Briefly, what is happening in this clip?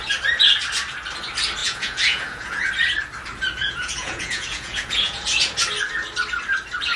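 A pair of sun conures chattering while mating: a steady stream of short, rapid chirps and squawks.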